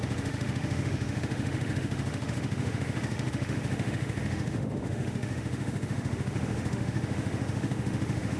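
Engine of a motorized outrigger fishing boat running steadily under way, a loud, even drone with a fast, regular pulse.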